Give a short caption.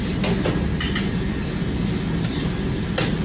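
Aluminium basin and long metal ladle knocking and scraping against the rim of a large aluminium cooking pot as rice is tipped into the broth: scattered clanks over a steady low hum.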